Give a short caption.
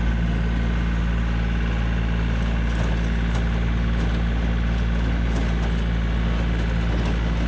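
Yanmar compact tractor's diesel engine running steadily while driving a PTO rototiller through garden soil.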